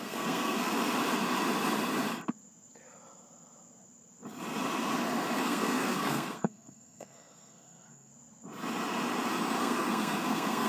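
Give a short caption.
Air blown in repeated gusts onto glowing charcoal to fan it into flame.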